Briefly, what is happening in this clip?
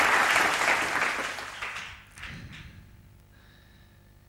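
Congregation applauding.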